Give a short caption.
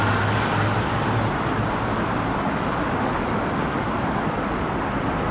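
Steady road traffic noise from cars on the road.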